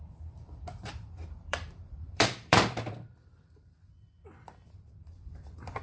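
Clicks and clanks of hand tools on a corroded submersible pump's metal housing as its bolts are undone, with two loud knocks a little under two and a half seconds in.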